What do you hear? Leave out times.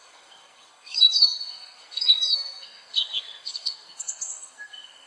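Small songbirds chirping and calling: many short, high notes and brief trills from more than one bird.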